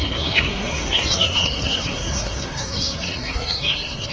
Güímar, Santa Cruz de Tenerife, España - Chamoco
Birds and wind in Barranco de Badajoz (Chamoco) with Sound Devices 702 with rode NT55 binaural.
España, European Union